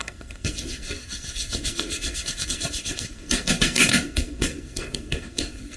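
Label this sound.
hair dryer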